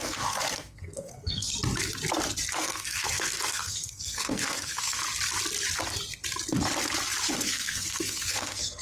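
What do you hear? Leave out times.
Hands working in a plastic tub of water and dissolving dry sand-and-cement powder: splashing and sloshing in uneven bursts.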